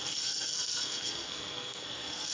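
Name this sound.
compressed air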